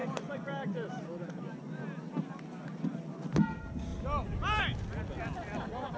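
A rubber kickball kicked once, a single sharp thump with a short ringing ping about three seconds in. Distant voices call out on the field around it.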